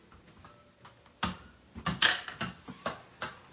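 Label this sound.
mini basketball hoop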